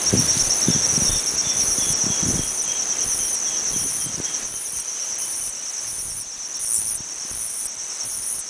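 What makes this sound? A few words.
insects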